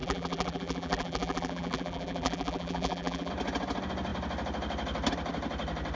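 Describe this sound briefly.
Field Marshall tractor's single-cylinder two-stroke diesel running just after a cartridge start.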